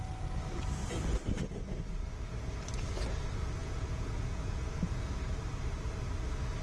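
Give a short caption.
A 2017 Buick Enclave's 3.6-litre V6 idling, heard from inside the cabin as a steady low rumble.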